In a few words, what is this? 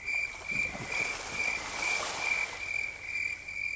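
insect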